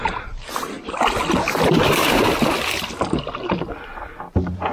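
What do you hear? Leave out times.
Water splashing against the side of a plastic fishing kayak as a hooked pike thrashes alongside.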